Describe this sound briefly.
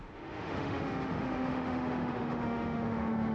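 Nissan 350Z's V6 engine pulling hard on a flying track lap, heard from outside the car. Its pitch climbs through long rising sweeps and falls back in between, with three short drops in loudness.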